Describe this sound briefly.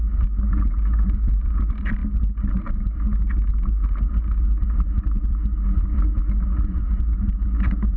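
Loud, steady wind buffeting and rumble on a bike-mounted GoPro as a 29er mountain bike rolls along a dirt trail, its tyres and frame rattling, with many small clicks over the ground.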